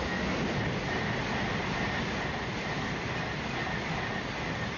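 E7-series Shinkansen bullet train passing at speed: a loud, steady rush of wheel, rail and air noise with a faint high whine held over it.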